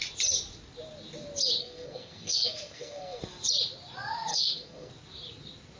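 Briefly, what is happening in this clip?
Small birds chirping.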